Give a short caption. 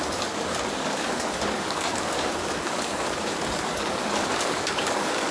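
Heavy rain pouring down, with the patter of drops striking nearby surfaces.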